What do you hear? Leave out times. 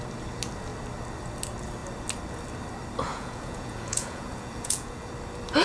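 Steamed swimming crab being cracked and picked apart by hand: faint, scattered sharp clicks of shell snapping and soft squishy sounds of meat pulling away, over a steady low hum.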